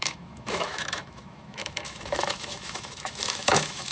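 Clear plastic blister packaging and its plastic wrap crinkling and crackling as they are picked up and handled, in irregular rustles with the loudest crackle near the end.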